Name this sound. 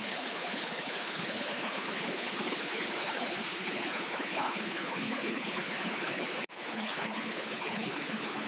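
engine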